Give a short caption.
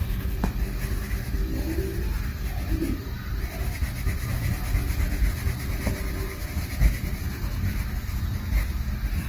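Coloured pencil shading on paper: faint, continuous scratchy rubbing of back-and-forth strokes.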